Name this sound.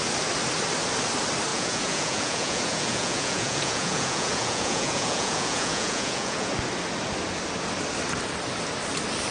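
waterfall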